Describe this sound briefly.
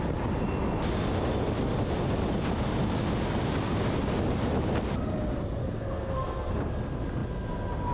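Steady wind and road noise of an electric scooter riding at expressway speed.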